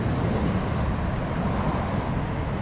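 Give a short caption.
Jet engines of a departing four-engine Airbus A380-800 rumbling steadily.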